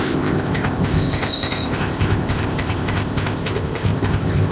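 Diesel locomotive running, a dense low rumble with faint rattling; near the end its engine throb grows stronger and pulses a few times a second.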